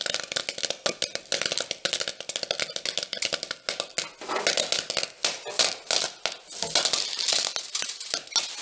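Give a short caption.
Popcorn popping in a covered frying pan on a hotplate: a dense, rapid crackle of kernels bursting over a steady sizzle.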